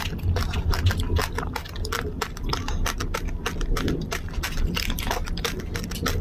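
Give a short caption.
Close-miked chewing and crunching of a chocolate-coated treat on a stick, coated in crunchy sprinkles and granules, as a steady stream of small crackles and wet mouth sounds.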